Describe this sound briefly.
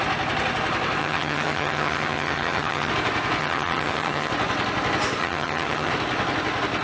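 Diesel engine running steadily, belt-driving a mustard oil expeller press as mustard seed is fed in: a constant, even machinery din.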